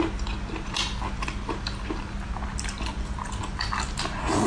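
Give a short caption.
Close-miked eating sounds as a person bites and chews cooked octopus. Wet mouth sounds and chewing run throughout, with louder bites now and then.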